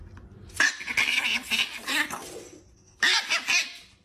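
Chihuahua growling at a cat over a food pouch, in two rough outbursts: a long one, then a short one near the end.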